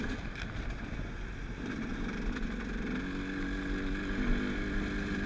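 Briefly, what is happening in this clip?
Enduro dirt bike's engine running under the rider.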